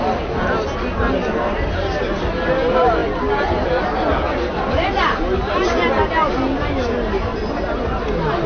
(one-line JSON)
{"title": "Nakasero Market, Kampala, Uganda - Among the traders...", "date": "2010-07-10 07:05:00", "description": "An early morning stroll among the vegetable stalls of busy Nakasero Market… it’s hard to make a way through the crowd; many traders display their merchandise on plastic sheets on the floor, man carrying heavy crates and sacks are rushing and pushing their way through…", "latitude": "0.31", "longitude": "32.58", "altitude": "1181", "timezone": "Africa/Kampala"}